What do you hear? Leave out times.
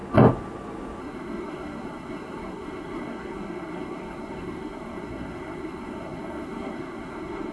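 Four short, loud bursts of rushing breath-like air noise.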